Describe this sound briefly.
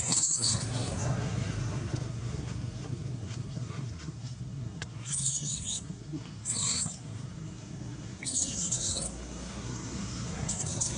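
Baby long-tailed macaque squealing.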